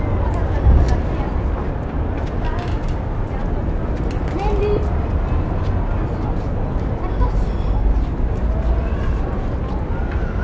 Brussels, Parvis de Saint-Gilles.
Crowd, ambulance, and a homeless man asking me what I'm doing.
Parvis De St Gilles, Saint-Gilles, Belgium, 21 May 2011